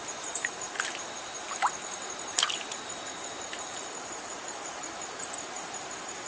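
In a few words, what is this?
crickets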